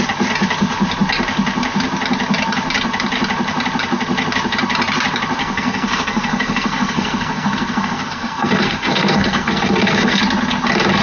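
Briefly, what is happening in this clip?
Wilesco toy steam engine running.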